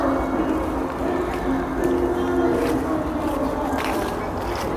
Weird sounds and a scream: School film show
Standing outside the school hall where a film is being shown
Berlin, Germany, 1 November, 17:21